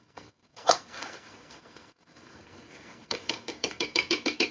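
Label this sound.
spoon stirring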